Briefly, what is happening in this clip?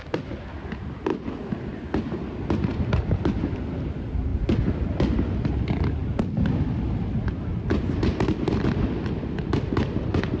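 Aerial firework shells bursting at a distance: repeated booms and crackling pops.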